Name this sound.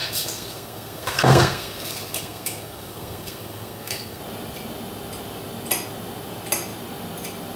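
drill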